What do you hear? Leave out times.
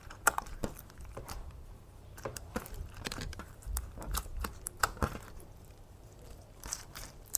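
Clear slime packed with small foam beads being stretched, squeezed and kneaded by hand, crackling and crunching as the beads rub and press together.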